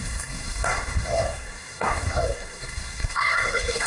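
Children shouting and calling out while playing street cricket, with wind rumbling on the microphone and two sharp knocks, about one and two seconds in.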